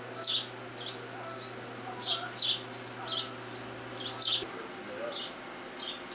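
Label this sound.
baby bird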